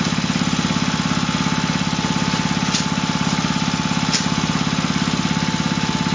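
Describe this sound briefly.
A small engine running steadily at an even idle, with no change in speed.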